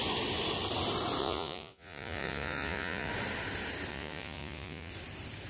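Small waterfall with a strong flow: a steady rush of falling water. It cuts out briefly about two seconds in and comes back a little quieter.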